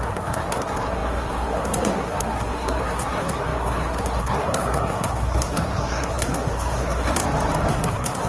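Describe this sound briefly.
Burning car crackling and popping.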